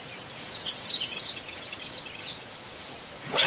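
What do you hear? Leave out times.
Small birds singing faintly.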